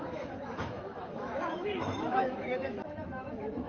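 Chatter of several people's voices talking over one another.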